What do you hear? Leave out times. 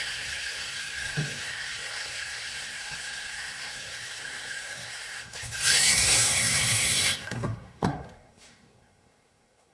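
LEGO Mindstorms EV3 robot's electric motors whining as it drives and works its attachment.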